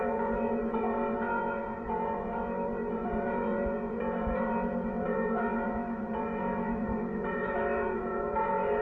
Myslenice, Poland - (883) Distant bells
Distant bells recorded from a hill.
Recorded with Olympus LS-P4.
powiat myślenicki, województwo małopolskie, Polska, 15 January 2022, 12:00